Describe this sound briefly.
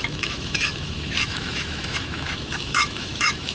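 A fork stirring and scraping egg in a cast-iron skillet as it sizzles in olive oil.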